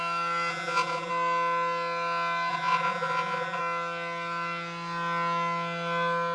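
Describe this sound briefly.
ACA Allertor 125 rotating warning siren sounding a steady full-alert tone, holding one pitch throughout.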